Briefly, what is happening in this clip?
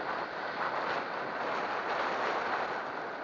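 Wind rushing over the microphone of a camera on a moving bicycle, mixed with traffic noise from cars on the road.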